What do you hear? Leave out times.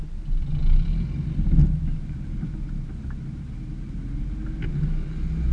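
Suzuki Samurai 4x4 engine running low and steady as the vehicle crawls along a dirt trail.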